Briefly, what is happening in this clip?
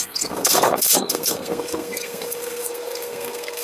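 Small clinks and taps of metal on a galvanized steel frame over a faint steady hum.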